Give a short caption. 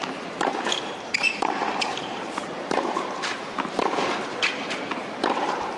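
Tennis rally on a hard court.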